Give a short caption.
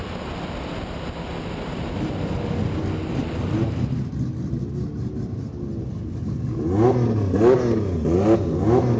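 Porsche 956 twin-turbocharged flat-six race engine heard on board, pulling hard up the hill with its pitch climbing and dropping at each gear change and lift.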